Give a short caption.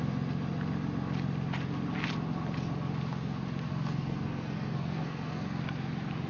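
A vehicle engine idling with a steady low hum that slowly grows fainter.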